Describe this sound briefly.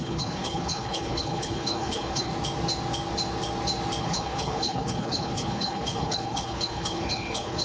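Diesel railcar heard from the cab, running slowly and drawing up at a station platform, with a steady whine and a fast, even ticking over the engine rumble.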